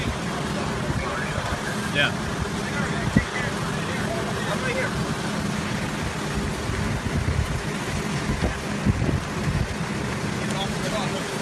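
Steady low rumble of engines and wind at a house fire, with faint voices of the crew and a sharp knock about three seconds in.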